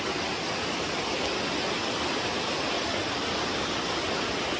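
Fast-flowing stream rushing over rocks in whitewater rapids: a steady rush of water.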